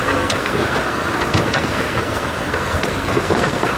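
Open safari vehicle driving slowly along a dirt track: a steady low engine and road rumble with scattered light clicks and rattles.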